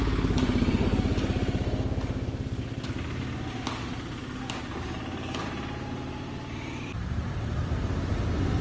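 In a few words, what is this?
vehicle engine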